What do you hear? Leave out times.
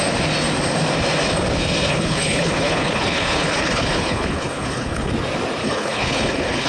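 Boeing 767-300 freighter's two GE CF6-80C2 turbofan engines at taxi power.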